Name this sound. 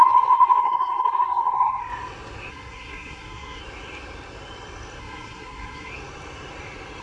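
drone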